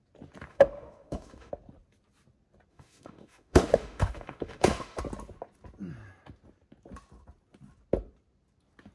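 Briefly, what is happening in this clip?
Axes splitting firewood rounds.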